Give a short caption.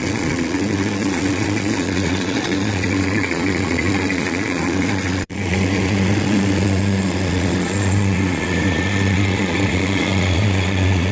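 Rice combine harvester running steadily under load: a constant diesel engine hum with the rushing whir of its cutting and threshing gear.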